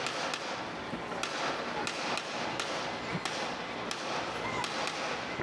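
Rifle shots, likely blanks, fired from a river boat: about a dozen sharp single cracks at uneven intervals, some in quick pairs, over a steady background noise.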